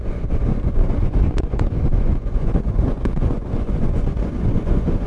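Wind buffeting the microphone over the running single-cylinder engine of a Bajaj Dominar 250 motorcycle on the move, with a few sharp clicks around the middle.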